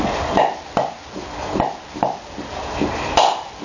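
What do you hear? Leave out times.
Hydrogen-oxygen (HHO) gas from a water electrolysis cell, bubbling out of a tube into a beaker of water, catching fire in a string of sharp pops as a flame is held at the bubbles. About nine irregular pops.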